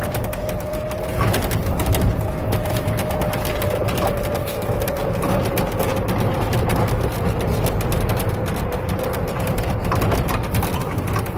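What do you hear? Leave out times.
Electric golf cart driving over rough farm ground.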